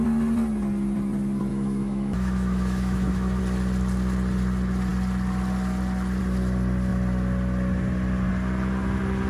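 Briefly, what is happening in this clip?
Boat outboard motor running steadily at cruising speed.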